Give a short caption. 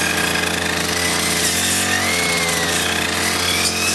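Petrol string trimmer fitted with a circular saw blade, its engine rising and falling in pitch as the spinning blade chops through a watermelon.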